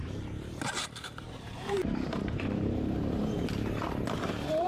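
Skateboard tricks on concrete: a sharp clack of a board popping or landing about a second in, wheels rolling, with a few more clacks later. Near the end a person lets out a loud shout that rises and then falls.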